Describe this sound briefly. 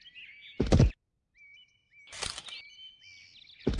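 Birds chirping and twittering.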